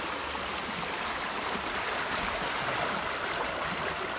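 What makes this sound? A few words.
river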